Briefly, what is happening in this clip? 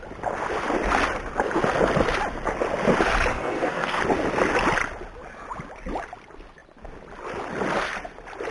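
A person wading through shallow marsh water, the water splashing and sloshing at each step.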